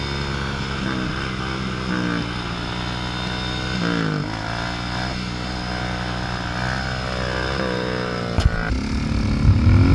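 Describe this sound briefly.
Supermoto motorcycle engine revving, its pitch rising and falling again and again as the throttle is worked through a wheelie.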